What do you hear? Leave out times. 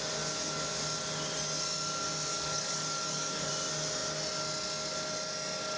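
A motor running steadily with a constant whine over a hiss.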